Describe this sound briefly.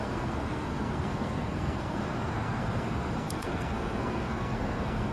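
Steady rumble of airliner jet engines.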